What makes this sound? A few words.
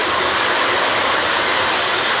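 engine noise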